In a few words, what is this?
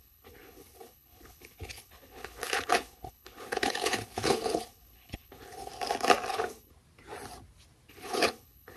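hairbrush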